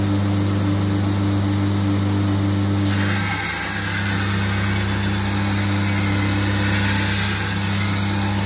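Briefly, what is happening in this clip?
Belt grinder grinding the edge of a steel shashka blade: a steady grinding hiss of steel on the abrasive belt over the machine's hum.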